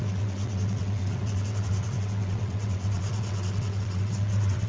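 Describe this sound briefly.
Graphite pencil scratching on paper in short shading strokes, over a steady low hum.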